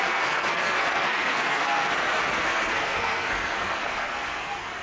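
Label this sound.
applause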